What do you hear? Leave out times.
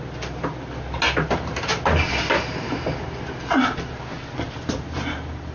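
Scattered knocks and clatter of objects being handled and set down on a table.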